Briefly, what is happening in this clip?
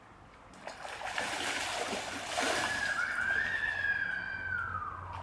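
A vehicle passing.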